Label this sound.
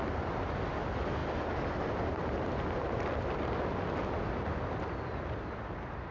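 wind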